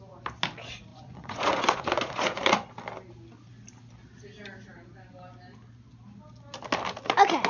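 Rustling and clattering of small plastic Littlest Pet Shop figures being rummaged through in a plastic carry case, loudest about one and a half seconds in. Quiet children's voices come in between, and louder child speech starts near the end.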